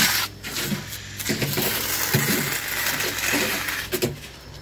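Steel shovel scraping and scooping wet concrete, in several rough strokes, the first the loudest.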